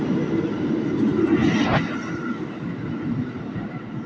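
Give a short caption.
R211 subway train pulling out of the station: its wheels rumble on the rails and its electric motors whine faintly, rising as it accelerates.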